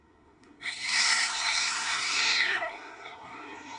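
A baby's long, high-pitched squeal that starts about a second in, slides slowly down in pitch and wavers near the end.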